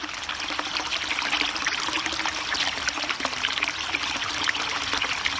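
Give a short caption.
Spring water pouring steadily from a bamboo spout into a stone basin: a continuous splashing trickle with a low, wavering tone under it.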